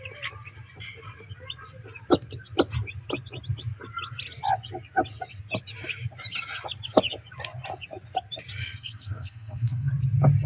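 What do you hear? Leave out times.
A sitting hen on her nest clucking low, with newly hatched chicks peeping rapidly and continuously.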